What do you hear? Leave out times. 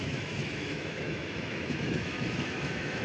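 Electric multiple unit passing close by, its wheels rumbling steadily on the rails and clacking over the rail joints.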